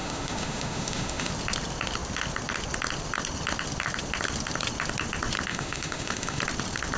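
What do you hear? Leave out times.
Wood bonfire crackling and popping.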